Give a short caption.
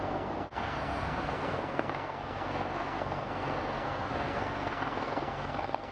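Apache attack helicopter flying low, its rotors and twin turboshaft engines running in a steady, loud drone.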